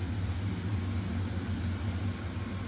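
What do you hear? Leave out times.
A vehicle in motion, giving a steady low rumble with no sharp knocks or changes.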